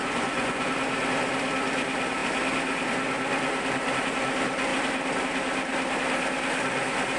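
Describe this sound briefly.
Soybean cracking and dehulling machine running steadily: a constant mechanical hum with the dense rattle of cracked soybeans streaming down its chute.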